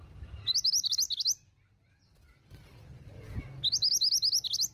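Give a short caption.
Female mantenan gunung (a minivet) calling.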